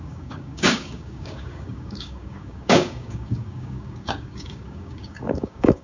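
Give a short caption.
Several separate sharp knocks and clatters.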